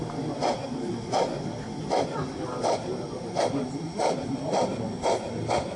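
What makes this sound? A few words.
model locomotive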